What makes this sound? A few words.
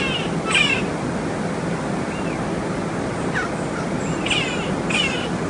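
woodpecker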